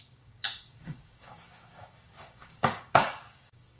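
A few faint, sharp clicks and knocks from handling a folding knife, with a faint steady low hum underneath.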